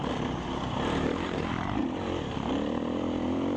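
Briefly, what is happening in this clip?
Off-road enduro motorcycle engine under way on a dirt trail, revving up and down continuously as the throttle is worked.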